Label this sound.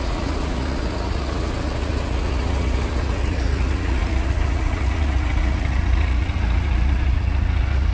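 car engine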